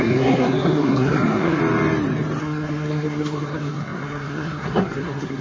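Speedboat's outboard motor running, then dropping in pitch and level about two seconds in as it throttles back, leaving a low steady hum. A single short knock near the end.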